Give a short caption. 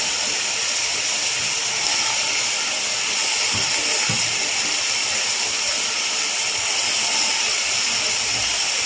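Steady sizzling hiss of chopped spinach cooking in butter, fried onion and tomato sauce in a pot on the stove, with a few faint clicks.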